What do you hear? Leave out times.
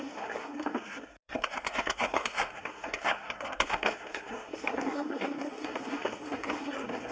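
Sewer inspection camera's push cable being fed down a drain pipe.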